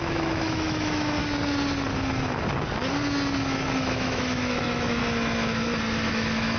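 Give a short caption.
1996 Suzuki GSX-R 750 SRAD's inline-four engine on track, climbing and easing through the revs with the throttle, with three quick gear changes.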